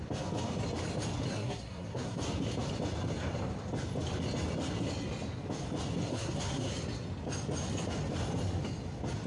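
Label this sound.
freight train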